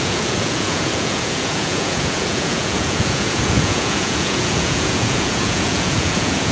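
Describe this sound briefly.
Surf breaking on a rocky beach: a steady rushing noise of waves.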